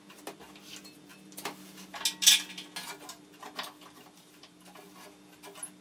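Scattered light metallic clicks and knocks as the homemade belt grinder's frame is tilted and its table and clamps are handled, with the loudest clunk about two and a half seconds in.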